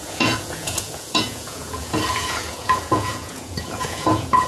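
Wooden spatula scraping and tapping against a nonstick frying pan as hot fried-onion tempering is pushed out of it into a pot of dal, with a light sizzle. The taps come one at a time, about eight in all.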